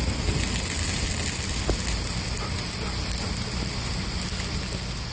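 Chicken and vegetables sizzling on a grill: a steady, even hiss, with a low rumble underneath.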